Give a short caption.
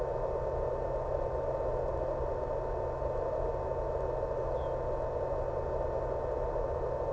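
Steady radio static: an even hiss with a constant tone through it, from the audio channel of a 1.3 GHz analog FPV video receiver. It does not change at all while the plane flies.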